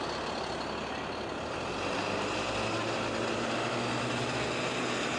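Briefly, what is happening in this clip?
City street traffic: vehicles passing and idling at an intersection, a steady mix of engines and tyre noise.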